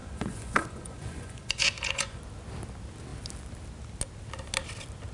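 Allen wrench turning a stock bolt into a wooden rifle stock: a few light clicks and scrapes, bunched around two seconds in and again a little after four seconds.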